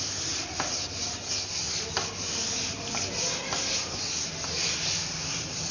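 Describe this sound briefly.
A cloth rubbing back and forth across a whiteboard, wiping off marker writing.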